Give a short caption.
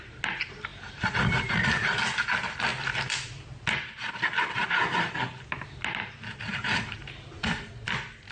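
Meat cleaver cutting up a raw whole chicken on a wooden cutting board: stretches of scraping and cutting through the meat, broken by irregular sharp knocks of the blade striking the board.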